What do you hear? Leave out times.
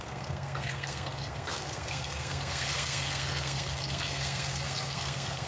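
Banana rolls (turon) frying in oil in a nonstick pan, sizzling steadily, with a few light clicks of tongs against the pan as they are turned. A steady low hum runs underneath.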